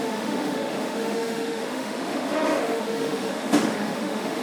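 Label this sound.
steam iron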